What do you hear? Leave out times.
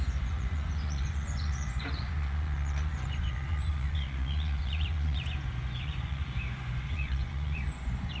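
Outdoor ambience: a steady low rumble, with small birds chirping and trilling here and there.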